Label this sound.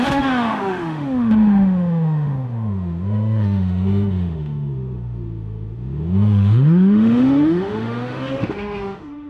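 car exhaust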